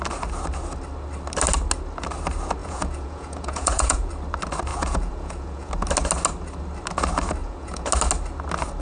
Sound effects > Objects / House appliances
COMCam-Blue Snowball Microphone, CU Canon DL 9000, Focus Lens, In, Out Nicholas Judy TDC
A Canon DL-9000 focus lens zooming in and out.
Blue-brand, foley, out, zoom, camera, Blue-Snowball, canon, dl-9000, focus-lens, lens, focus